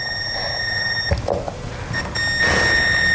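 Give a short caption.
Cordless drill/driver running with a high-pitched motor whine as it drives small screws into a plastic light lens cover, in two spells with a short click between them.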